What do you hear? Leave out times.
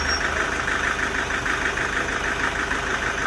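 Band sawmill machinery running steadily, a continuous engine-like drone with a strong mid-pitched hum that holds at one level.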